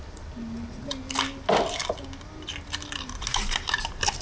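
Plastic and cardboard lure packaging being handled as a jig is worked out of its plastic insert: a few sharp clicks and crackles, the loudest about one and a half seconds in, then a quick run of small clicks near the end.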